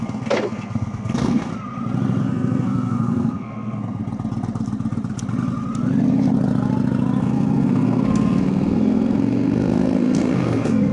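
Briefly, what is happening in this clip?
2014 Indian Chieftain's Thunder Stroke 111 V-twin running through Vance & Hines Turn Down mufflers while riding, the exhaust note rising and falling with the throttle. Louder pulls alternate with quieter stretches, and the note dips briefly several times.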